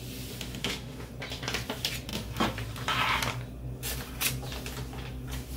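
Paper and fabric rustling as a printed sublimation sheet taped to a cotton bodysuit is handled and laid onto a heat press platen, with a few light taps and one louder rustle a little past the middle. A steady low hum runs underneath.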